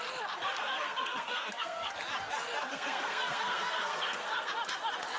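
A studio audience laughing: many voices at once, steady throughout.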